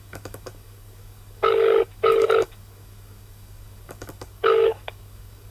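British telephone ringback tone heard down the line while the called number rings: a double ring, then a further ring about two seconds later that is cut short, followed by a click. Faint clicks sit on the line between the rings.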